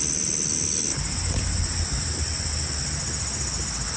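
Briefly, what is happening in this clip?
Insects in a late-summer garden chirping in a steady, high-pitched, finely pulsing chorus, with a faint low rumble underneath.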